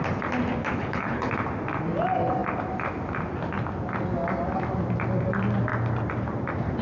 Reuterstrasse: Balcony Recordings of Public Actions - Public Clapping Day 04
Same procedure as every day.
Deutschland, 24 March 2020, 19:00